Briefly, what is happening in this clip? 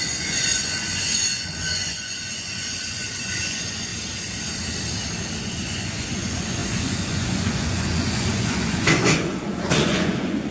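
Freight cars of a passing train rolling by: a steady wheel-on-rail rumble with clacking over rail joints.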